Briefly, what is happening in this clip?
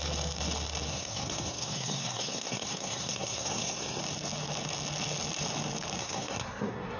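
Stick-welding arc of a 3/32-inch E6013 rod on DC electrode positive at 45 amps, running a bead on 1/16-inch mild steel tubing with a steady crackle.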